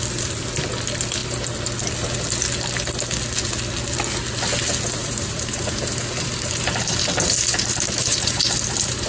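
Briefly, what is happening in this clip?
Breaded mozzarella sticks deep-frying in a small pan of hot oil: steady sizzling and bubbling with scattered crackles and pops, over a steady low hum.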